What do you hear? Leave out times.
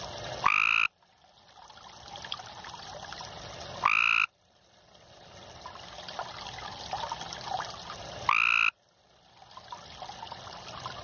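Gray treefrog calling.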